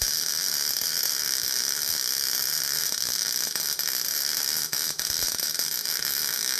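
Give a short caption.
MIG (gas metal arc) welding arc running a bead on steel wheel rims.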